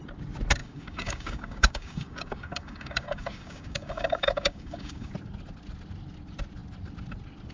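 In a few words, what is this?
hand tools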